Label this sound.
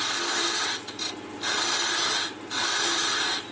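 wood lathe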